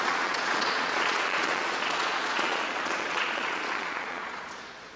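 Audience applauding: many hands clapping steadily, dying away over the last second or so.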